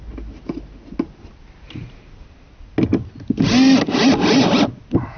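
Cordless drill running in three short bursts as it bores into a wooden roof slat, its motor pitch wavering under load. Before it come light clicks and knocks of the wooden slats being handled.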